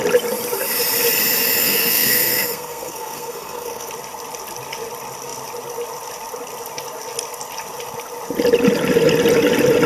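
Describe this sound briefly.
Underwater recording of a scuba diver breathing.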